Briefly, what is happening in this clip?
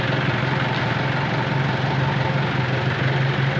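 Truck engine running steadily at an even pitch.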